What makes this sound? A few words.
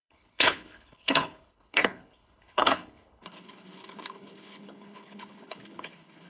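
wood pieces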